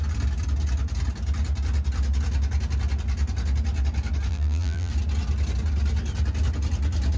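Car engine idling loudly with a deep, steady rumble.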